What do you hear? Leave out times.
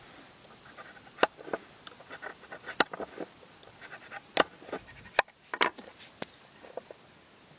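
Belt grinder running with a steady hiss and motor hum as the steel shuriken's edges are ground against the abrasive belt.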